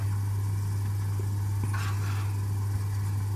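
A low steady hum, with a faint soft scrape about one and a half seconds in as sticky bread dough slides in a plastic mixing bowl.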